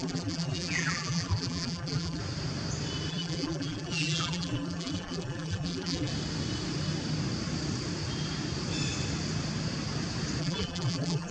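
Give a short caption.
Outdoor forest ambience: a steady high hiss over a low rumble.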